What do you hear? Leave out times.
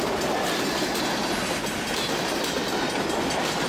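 Freight train's boxcars and covered hoppers rolling past steadily, a continuous rumble with the clickety-clack of wheels over rail joints.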